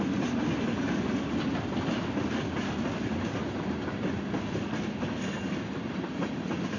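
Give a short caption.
Freight train of tank cars rolling steadily past, the wheels clattering over the rail joints.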